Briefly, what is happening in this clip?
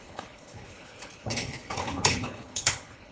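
Light kitchen clicks and taps: a wooden spoon working marinated chicken in a glass bowl.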